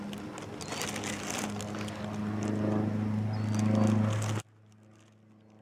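A steady engine drone that grows louder, along with rustling and crackling. Both cut off abruptly about two-thirds of the way through, leaving only a faint hum.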